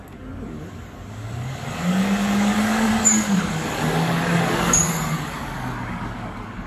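A turbocharged Toyota Yaris 1.5 VVT-i accelerates hard past and away. The engine note climbs, drops at a shift about three seconds in, pulls again, and drops once more about four and a half seconds in, fading after. Each drop comes with a short hiss from the blow-off valve.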